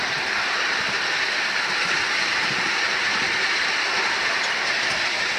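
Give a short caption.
Ride-on 7.25-inch gauge miniature steam train running, heard from a passenger coach: a steady rolling clatter of wheels on rail.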